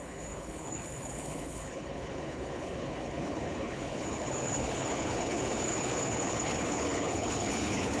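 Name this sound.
train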